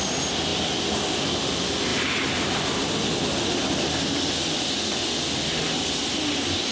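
TAI CHAN PSN panel saw running, a steady loud rushing machine noise with a faint high whistle at times.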